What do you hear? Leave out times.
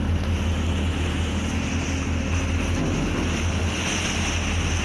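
A boat's engine droning steadily at a constant pitch, with wind buffeting the microphone.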